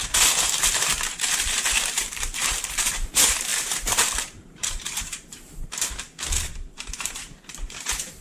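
Aluminum foil crinkling and crackling as hands fold and crimp it shut into a packet, a dense run of small crackles that thins out now and then, with a soft thump about two-thirds of the way through.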